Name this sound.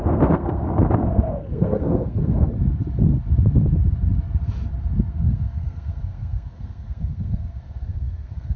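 wind noise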